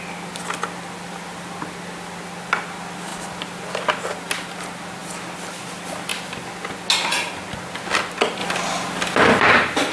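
Scattered clicks and knocks of hands handling a plastic HMI touch panel and its power leads, with a louder clatter near the end, over a faint steady hum.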